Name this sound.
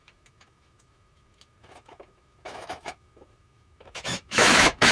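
impact driver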